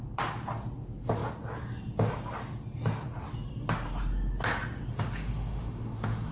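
Rice paddle mixing cooked rice in a baking tray, knocking and scraping against the tray about five times at uneven intervals.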